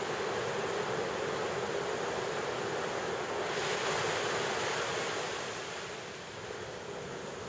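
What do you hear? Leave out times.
Ocean surf breaking and washing up a sandy beach in a continuous rush.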